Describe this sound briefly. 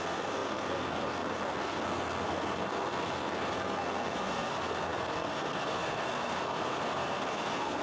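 Weedhopper ultralight's two-stroke engine and propeller running steadily in flight, under heavy wind rush in the open cockpit.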